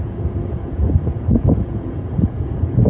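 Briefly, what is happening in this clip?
Wind buffeting the microphone in irregular low gusts, over a steady low hum.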